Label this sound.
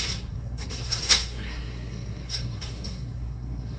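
assembly parts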